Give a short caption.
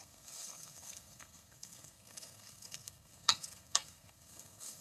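Dry leaf litter crackling and rustling around a dog, broken by irregular sharp clicks, a few of them ringing briefly like the metal links of the chain on its collar.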